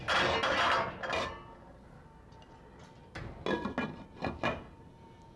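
Metal lid set onto a boiling pot: a loud clatter that rings briefly, then a few lighter metallic clinks about three and a half seconds in.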